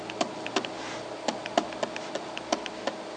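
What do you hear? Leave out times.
Pen stylus on a tablet screen while writing by hand.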